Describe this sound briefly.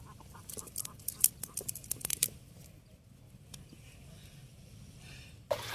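Scattered short crackles, taps and rustles close by, from a wet cast net and waterweed being handled and a small fish flopping on damp, muddy ground.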